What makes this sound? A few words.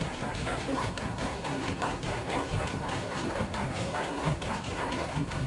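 marine diesel engine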